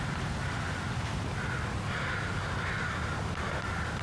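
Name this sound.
bird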